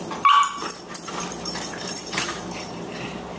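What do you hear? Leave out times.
Two boxer dogs, a puppy and an adult, play-fighting: low play growls with several short, sharp high yips.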